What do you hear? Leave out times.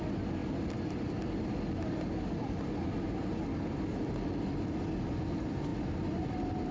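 Steady interior cabin noise of an Airbus A320 descending on approach: engine and airflow rumble, heard from a window seat over the wing, holding even throughout.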